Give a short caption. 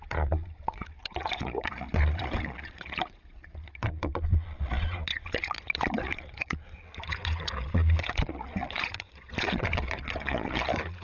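Muffled sound of water heard through an underwater camera housing: gurgling and sloshing over a steady low rumble, broken by many sharp knocks and splashes.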